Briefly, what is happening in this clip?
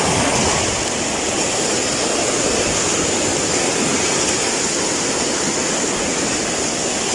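Sea waves washing and surging against a rocky shoreline.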